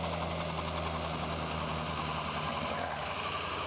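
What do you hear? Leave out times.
Motor vehicle engines running.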